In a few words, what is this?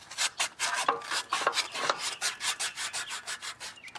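sandpaper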